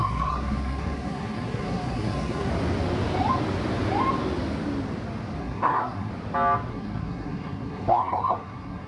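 Steady rumble of slow, heavy bus traffic. Several short rising siren whoops, typical of a police patrol car's chirp siren, come a few seconds apart. About five and a half seconds in there are two short vehicle horn blasts, less than a second apart.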